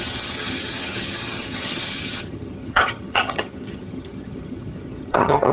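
Aerosol cooking spray hissing steadily as the baking pan is coated, cutting off suddenly about two and a half seconds in. A few light knocks and clinks follow.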